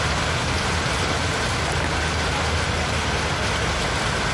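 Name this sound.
background noise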